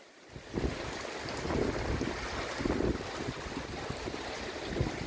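Typhoon wind gusting and buffeting the microphone in repeated blasts over a steady hiss of heavy rain. A brief lull ends about half a second in.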